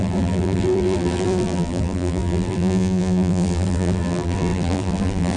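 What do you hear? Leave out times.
Empty open-top freight cars of a long train rolling past close by: a steady rumble and clatter of steel wheels on the rails, with low droning tones that come and go.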